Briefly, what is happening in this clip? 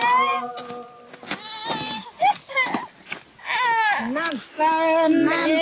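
Women's voices singing in the Red Dao folk style, the pitch sliding and wavering, with short breaks in the line, over a steady held tone underneath.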